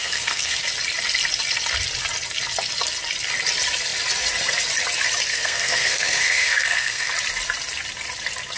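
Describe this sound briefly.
Battered chicken legs deep-frying in hot oil in a cast-iron skillet.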